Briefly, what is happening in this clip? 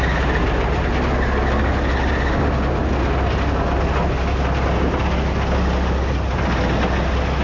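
Tractor-driven bale processor (bale buster) shredding a wrapped hay bale.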